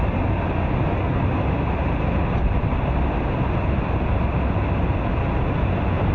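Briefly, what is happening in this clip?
Steady rushing noise of airflow and engines, heard inside a KC-135 Stratotanker's boom operator pod in flight during aerial refuelling.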